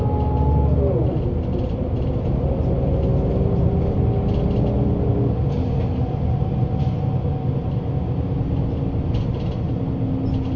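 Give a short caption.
Scania L94UB city bus driving, its engine and ZF Ecomat 2 automatic gearbox whining over a low rumble, loud.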